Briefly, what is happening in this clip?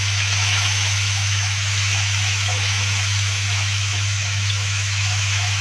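Minced garlic sizzling steadily in hot fat in a frying pan, stirred with a wooden spatula, as it is fried toward golden.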